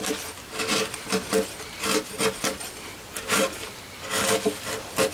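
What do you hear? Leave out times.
Steel chisel pushed by hand, paring and scraping wood from the floor and sides of a groove cut in a wooden beam: irregular short scraping strokes in quick runs, with a couple of brief pauses.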